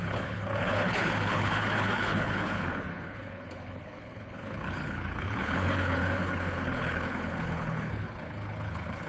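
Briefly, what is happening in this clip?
Automatic chain link fence weaving machine running.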